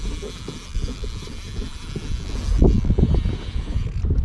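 Wind rumbling on the microphone, with irregular light knocks and a louder thump about three seconds in.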